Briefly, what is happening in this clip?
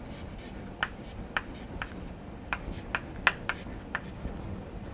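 Chalk writing on a blackboard: a string of faint, irregular taps and short scratches as the chalk strikes the board with each stroke.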